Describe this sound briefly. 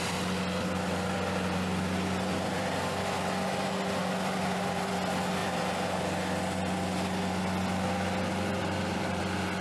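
Kubota 2.6-litre four-cylinder diesel engine of a Bobcat S205 skid steer running steadily at a high, even speed, with a few brief dips in pitch in the later part.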